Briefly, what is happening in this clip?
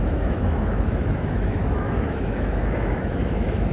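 Steady city street traffic noise.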